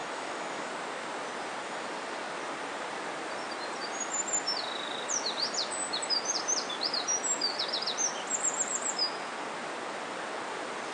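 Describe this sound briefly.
Mountain stream rushing steadily.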